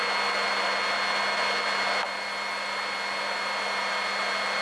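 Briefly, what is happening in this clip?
Steady rushing noise with a steady hum, slowly growing louder, broken by a few small clicks.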